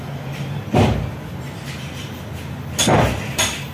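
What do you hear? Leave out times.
Cotton swab rubbed hard across a laptop's processor chip to scrub off old thermal paste.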